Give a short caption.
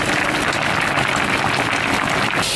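Pot of spicy pollack stew boiling hard, a steady crackly bubbling full of small pops.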